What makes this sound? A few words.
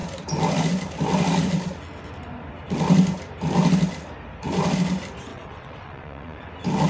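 sewing machine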